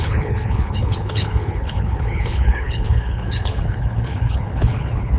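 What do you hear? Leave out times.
Wind rumbling on the microphone outdoors.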